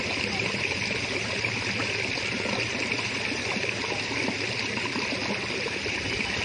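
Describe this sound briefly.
Steady sound of flowing water running over rocks, with an even high hiss throughout.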